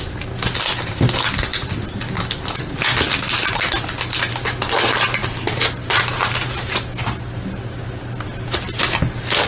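Wax paper wrapper of a 1978 Topps hockey pack crinkling as it is torn open, and the cardboard cards rustling and clicking as they are handled: a run of scattered crackles and rustles, with a low steady hum underneath.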